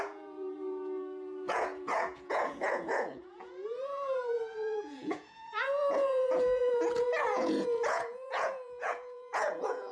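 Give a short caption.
Dogs howling, a Bouvier des Flandres puppy and a Doberman pinscher: long wavering howls, at times two at once, broken again and again by short sharp yips and barks.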